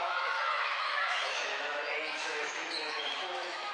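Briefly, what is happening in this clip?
A basketball bouncing on a sports-hall floor during play, under a steady mix of indistinct shouting voices, all echoing in a large hall.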